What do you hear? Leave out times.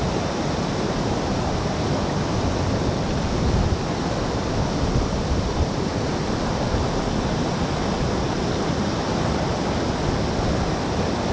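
Steady rushing of a large river's main current flowing past, an even noise with no pauses.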